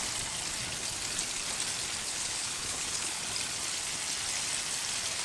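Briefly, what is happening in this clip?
Crappie and walleye fillets frying in hot vegetable oil in a pan.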